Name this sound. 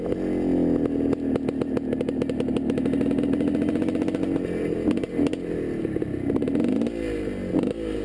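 dirt bike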